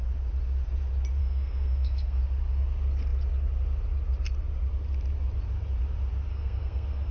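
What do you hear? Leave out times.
Wind buffeting the camera's microphone: a loud, steady low rumble, with a few faint clicks.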